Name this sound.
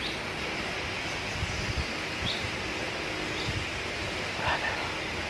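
bird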